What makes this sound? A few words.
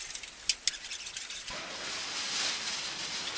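hoist chain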